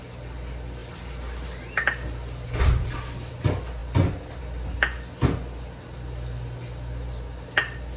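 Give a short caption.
A cup scooping sugar in a glass jar: scattered clinks and knocks against the glass, about eight over the stretch, with scraping and rustling between them. A low steady hum runs underneath.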